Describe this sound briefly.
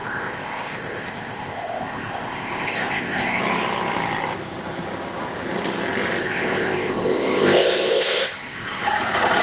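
Motocross dirt bike engines riding the track, revving up and down repeatedly as the riders work the throttle through turns and jumps.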